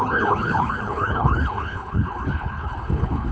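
Fire engine siren in a fast yelp, its pitch sweeping up and down about three to four times a second and weakening near the end, over low traffic and wind rumble.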